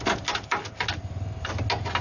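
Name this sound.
motor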